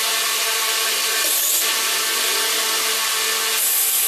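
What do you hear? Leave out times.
Steady hum of a box fan with a few sharp knocks.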